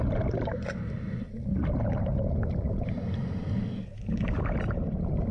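Scuba diver breathing through a regulator underwater: a loud rush and bubbling of air, broken by two short pauses between breaths.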